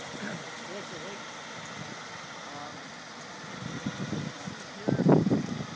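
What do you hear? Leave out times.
NASA's battery-electric Space Exploration Vehicle rover driving slowly over grass, its drive running steadily.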